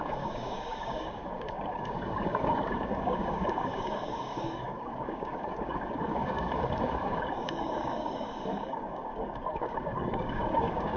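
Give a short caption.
A scuba diver breathing through a regulator underwater.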